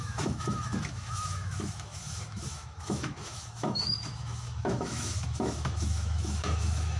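Wide paintbrush scrubbing wood primer onto bare new wood, with irregular short knocks and scrapes as the brush works into the corners of the panel. Beneath it is a steady low hum that grows louder near the end.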